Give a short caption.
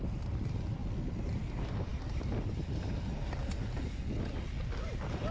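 Mountain bike rolling fast down a dirt trail: steady wind buffeting on the microphone over the rumble of knobby tyres on dirt, with scattered sharp clicks and rattles from the bike over roots and stones.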